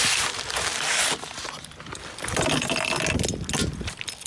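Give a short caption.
Bunch of keys jangling in two bursts while the holder walks.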